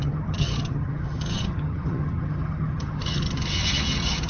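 Fishing reel drag buzzing in short spurts, with a longer run near the end, as a big catfish pulls line off against the drag.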